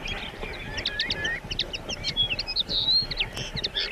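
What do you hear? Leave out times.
A dense chorus of many birds chirping and trilling, full of quick whistled pitch glides that overlap throughout.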